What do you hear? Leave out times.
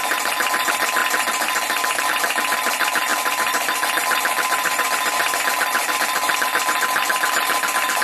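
PM Research #3 flame licker vacuum engine running and belt-driving a homemade four-stamp gold battery stamper: a rapid, even clatter of the engine and the dropping stamps that keeps up steadily.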